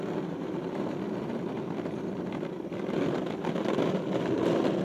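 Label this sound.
toy wheels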